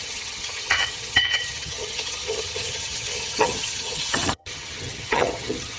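Chopped onions sizzling in hot oil in a biryani pot, stirred with a spoon that clicks and scrapes against the pot a few times.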